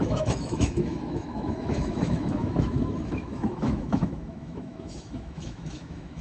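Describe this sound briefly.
Tram running on rails.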